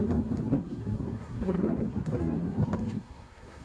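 Wind buffeting the camera microphone: a low, uneven rumble that drops away about three seconds in.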